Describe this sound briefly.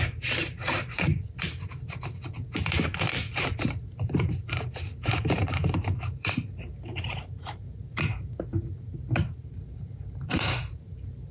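Small metal parts clicking, clinking and scraping as a gear train, side plates and wheels are handled and fitted together by hand, with busier spells of clatter, over a low steady hum.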